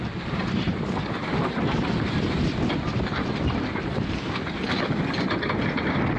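Wind buffeting the microphone aboard a sailing schooner, a steady low rumble.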